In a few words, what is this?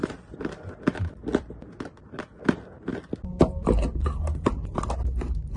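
chalk chewing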